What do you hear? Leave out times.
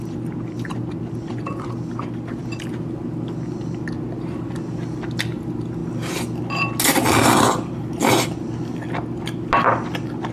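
A person eating chilled brown-rice somen noodles with chopsticks.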